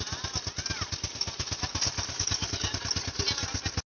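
A small engine running steadily nearby, its firing coming as rapid, even pulses about ten a second.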